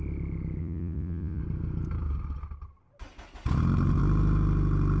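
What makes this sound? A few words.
car exhaust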